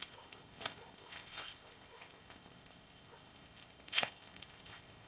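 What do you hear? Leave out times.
Wood campfire crackling with scattered pops.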